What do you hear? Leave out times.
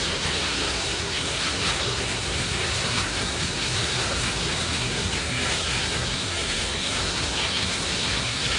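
Garden hose spray nozzle jetting a steady hiss of water against the pleats of an Intex paper pool filter cartridge, washing the dirt out of it.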